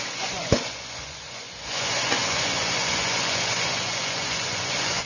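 Chicken, ginger and wood ear mushrooms sizzling in a hot wok while a metal spatula stirs them, with a sharp clink of the spatula against the wok near the start. The sizzle eases for a moment and then runs on steadily.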